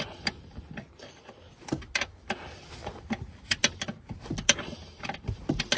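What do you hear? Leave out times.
Irregular sharp metallic clicks and light clanks of a hand tool working at a seatbelt anchor bolt, over a low rustle of handling.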